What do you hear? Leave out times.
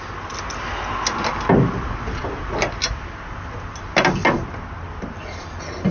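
Metal clinks and knocks as a steel bonnet hinge bracket is handled against the van's front panel and its bolts are put in by hand. There are several separate knocks.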